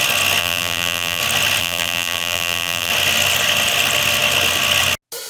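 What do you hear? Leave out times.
Homemade 12V push-type water pump running: an 80 W 775 DC motor spins a thin tin propeller in a 49 mm plastic pipe.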